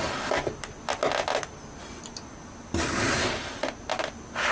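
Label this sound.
kinetic sand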